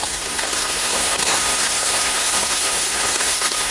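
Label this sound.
falling frost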